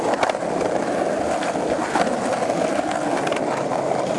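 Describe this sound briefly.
Skateboard wheels rolling over rough pavement: a loud, steady rumble broken by scattered sharp clicks.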